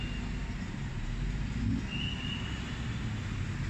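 Busy city street traffic: a steady rumble of passing cars and motorbikes, with two short high squeaks, one at the start and one about two seconds in.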